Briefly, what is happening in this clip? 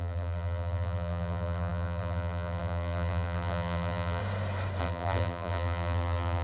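Heavy diesel engines of earthmoving machinery running under load: a deep, steady drone that dips briefly several times.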